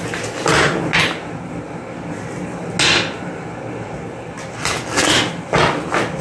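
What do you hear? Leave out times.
A tarot deck being shuffled by hand: short, crisp slaps and rustles of cards at irregular intervals, about nine in all.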